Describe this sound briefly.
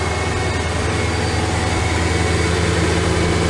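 Mercedes SL 500 R230's 5.0-litre V8 starting.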